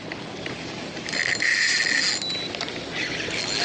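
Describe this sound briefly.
Spinning reel being cranked against a hooked fish.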